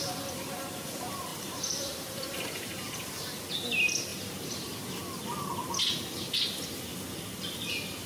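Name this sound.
birds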